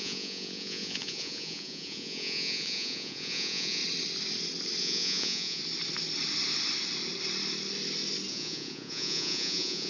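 Dirt bike engine buzzing at a distance, its pitch and loudness rising and falling as it is ridden, with a brief dip about eight and a half seconds in.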